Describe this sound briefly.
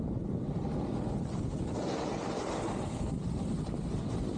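Wind buffeting the microphone of a camera carried down a ski slope, a steady low rumble, with a snowboard sliding over groomed snow.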